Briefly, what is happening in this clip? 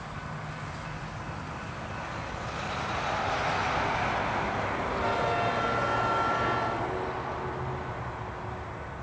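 Two GE B40-8W diesel locomotives with 16-cylinder engines running in a steady low drone as they slowly lead a loaded rock train toward the microphone.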